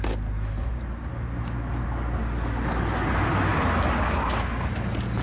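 A motor vehicle engine running steadily with a low hum, with a rush of noise that swells and fades in the middle.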